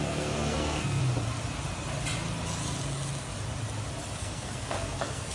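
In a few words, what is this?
vehicle engine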